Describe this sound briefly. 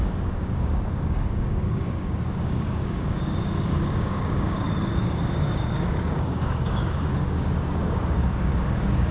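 Steady road and traffic noise while driving on a motorway: low engine and tyre rumble, swelling slightly now and then as other vehicles pass.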